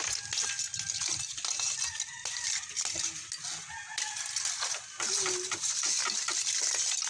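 Lumps of charcoal clinking and rattling against each other as they are loaded into a plastic-drum water filter, many sharp clicks in quick succession. A few short animal calls sound between the clinks.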